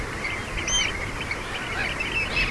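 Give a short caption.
Dense, continuous chorus of a large flock of geese calling, with many short, higher whistled bird calls over it.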